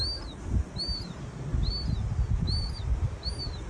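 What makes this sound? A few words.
gull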